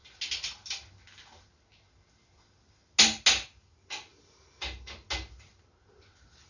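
Hand tools working on metal engine parts: short, sharp clicks and knocks in small clusters, the loudest pair about three seconds in.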